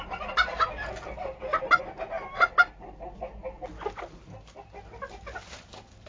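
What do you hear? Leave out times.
Bantam chickens calling.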